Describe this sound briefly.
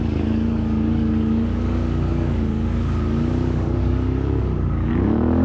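ATV engine running under way.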